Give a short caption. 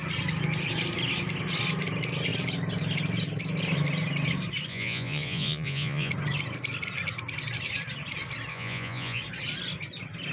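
A cageful of peach-faced lovebirds chattering, a constant stream of high-pitched squeaks and chirps.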